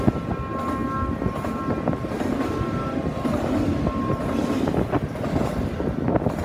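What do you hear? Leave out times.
Double-stack intermodal container cars rolling past: a steady rumble of steel wheels on rail with irregular clicks and knocks from the trucks.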